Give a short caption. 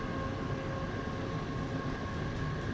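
Inside a British Rail Class 455 electric multiple unit under way: the steady rumble of wheels on track under the whine of the traction motors. The whine's tones slowly rise in pitch as the train gathers speed.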